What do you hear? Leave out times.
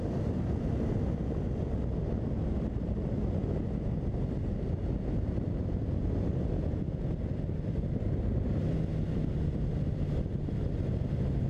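Honda CBR Fireblade's inline-four with an Akrapovic exhaust, ridden at speed and picked up by a camera mounted low by the front wheel. The sound is a steady, loud rush of wind and road noise, with the engine note gliding slowly up and down beneath it.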